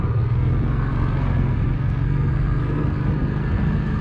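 Royal Enfield motorcycle engine running steadily at low revs, as heard from the rider's own bike.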